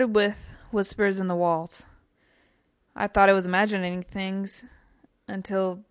Speech > Solo speech
“The Voice in the Walls” (horror / psychological / haunted)
A chilling hook with ghostly undertones, ideal for haunted house stories or psychological thrillers.
haunted, horror, paranoia, Script